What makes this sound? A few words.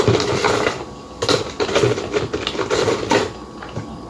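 food packaging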